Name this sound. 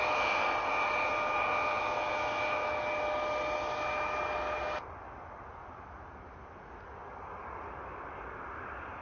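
jet airliner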